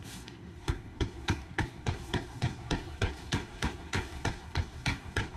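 Hammer driving nails: about sixteen even blows at roughly three a second, starting about half a second in and stopping near the end.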